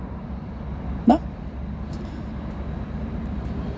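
Road traffic running past as a steady low rumble, with a short rising voice sound a little over a second in.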